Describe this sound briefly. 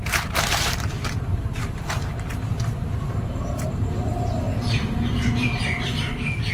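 Rural background sound.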